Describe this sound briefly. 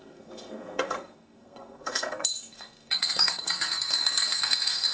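Glass beer bottles toppling one after another in a domino chain, knocking and clinking against each other with a ringing glassy sound.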